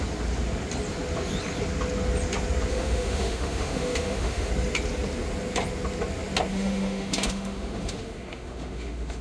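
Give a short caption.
Kone escalator running: a steady low mechanical rumble with a faint, even hum and a few scattered clicks.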